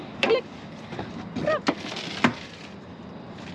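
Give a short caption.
Clicks, knocks and scrapes of gear being handled in a fishing boat over a steady background hiss.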